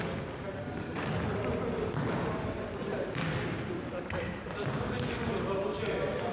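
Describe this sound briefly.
Futsal being played on a wooden sports-hall floor. The ball is kicked and bounces with sharp knocks, shoes squeak, and players call out to each other, all echoing in the hall.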